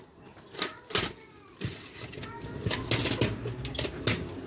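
Kick scooter clattering and knocking on hard ground during trick attempts: a string of sharp, irregular clacks of metal deck and wheels striking, several loud ones in the second half.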